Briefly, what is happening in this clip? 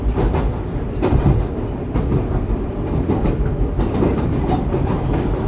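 R142A subway car running on the express track, heard from inside the car: a steady rumble of wheels on rail, with repeated clicks as the wheels pass over rail joints.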